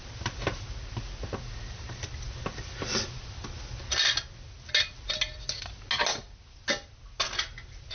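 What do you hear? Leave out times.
Metal canning lids and screw bands clinking and scraping against glass mason jars as the lids are set on and the bands screwed down: a long string of irregular light clinks and taps, some with a short metallic ring.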